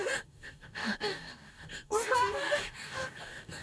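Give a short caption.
A woman gasping and breathing hard in distress.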